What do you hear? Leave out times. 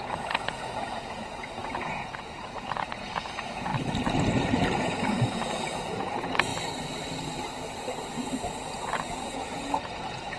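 Underwater sound of scuba divers breathing through regulators.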